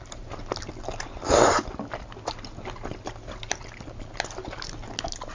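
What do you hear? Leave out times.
Close-miked eating of tomato spaghetti: wet chewing with many small mouth clicks, broken by several short, loud slurps of noodles.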